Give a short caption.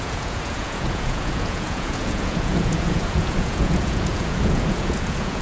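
Steady rain falling over city rooftops, with thunder rumbling several times.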